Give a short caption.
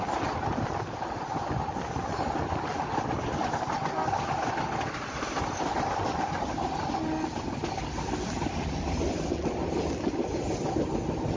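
Metre-gauge passenger train running, heard from an open coach doorway: continuous wheel-on-rail running noise with a hum that comes and goes.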